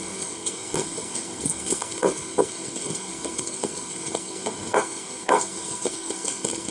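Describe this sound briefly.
A kitten pouncing and batting at a yarn wand toy on carpet: scattered soft taps and scuffs.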